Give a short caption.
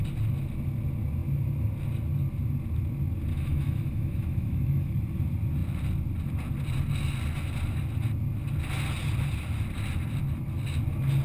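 A car driving along a paved road: a steady low rumble of road, engine and wind noise.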